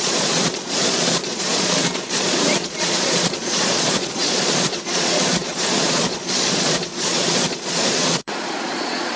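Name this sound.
paper cup machine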